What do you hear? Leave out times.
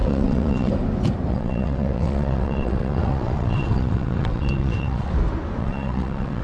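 Jeep engine and road noise while driving.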